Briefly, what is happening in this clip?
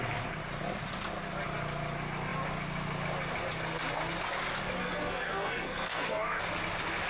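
Indistinct voices and handling knocks over a steady low hum.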